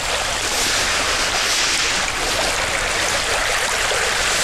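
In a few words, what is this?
waves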